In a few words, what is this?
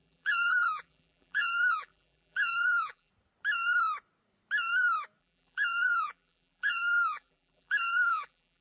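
animal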